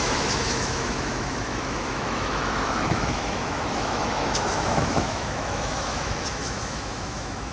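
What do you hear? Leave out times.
Road traffic passing.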